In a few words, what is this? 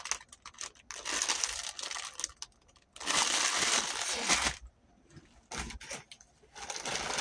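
plastic bag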